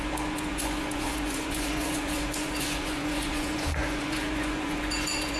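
Carving knife sawing through the crispy-skinned roast lamb breast on a wooden chopping board, with faint scrapes and small clicks. About four seconds in there is a knock as the blade meets the board. A steady low hum runs underneath.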